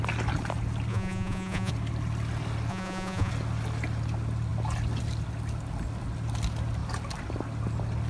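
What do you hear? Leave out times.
Steady low engine hum, with seawater washing and trickling among shoreline rocks.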